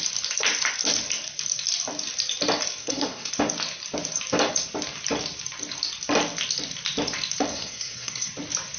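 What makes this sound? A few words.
frying garlic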